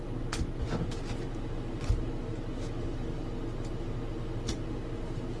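Steady low room hum with a few light clicks and taps of trading cards and boxes being handled on a table; the sharpest knock comes about one and a half seconds in.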